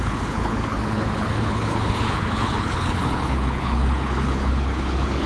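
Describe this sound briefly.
Road traffic at a junction: diesel buses and cars driving past with engine hum and tyre noise.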